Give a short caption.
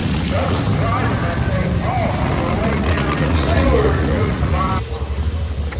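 Indistinct voices talking over a steady low engine rumble from vehicles in a drag-strip pit area.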